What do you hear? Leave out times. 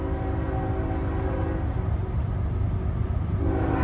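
Diesel locomotive engines rumbling close by.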